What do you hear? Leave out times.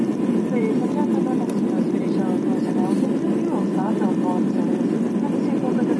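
Cabin noise of an Airbus A320-family airliner in flight, heard from a window seat: a steady, dense rush of engines and airflow with a faint steady tone. Faint passenger voices come and go under it.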